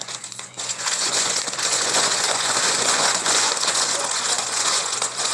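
Shiny potato chip bag being crinkled and crumpled in the hands, a dense run of sharp crackles that builds about half a second in and eases off near the end.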